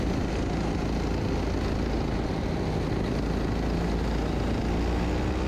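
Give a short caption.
Go-kart engine running hard throughout, its pitch rising and falling as the throttle is worked, over a heavy low rumble.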